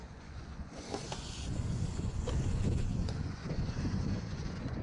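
Wind buffeting the microphone over the rumble of a cyclocross bike's tyres on a dirt forest trail, with several sharp clicks and rattles from the bike over bumps. The rumble gets louder about two seconds in.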